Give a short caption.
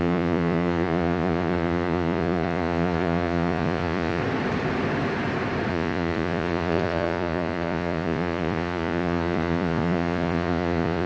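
Large horizontal lathe running, its big four-jaw faceplate turning slowly: a steady mechanical noise with faint high whining tones and a few light ticks.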